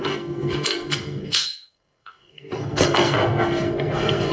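Hard plastic side-release buckle and nylon webbing strap being handled: light clicks and rustles, with one sharp plastic click about one and a half seconds in. The sound then drops out completely for about a second and comes back as faint handling over a low room hum.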